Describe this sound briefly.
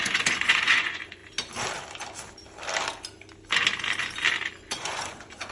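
Whole roasted hazelnuts poured from a metal scoop onto a metal baking tray: several scoopfuls, each a burst of rattling clatter as the nuts hit and roll on the tray.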